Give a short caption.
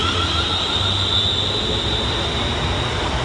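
West Midlands Railway Class 350 Desiro electric multiple unit passing and running away, its traction equipment whining in several tones that slide down in pitch over a rumble of wheels on rail.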